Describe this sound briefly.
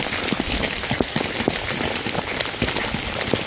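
Steady rain falling on wet ground: a fine, even hiss with scattered, irregular louder drop ticks.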